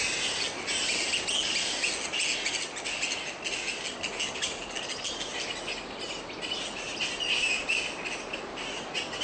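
A roosting colony of fruit bats keeps up a steady, dense chatter of high, short chirps and squeaks.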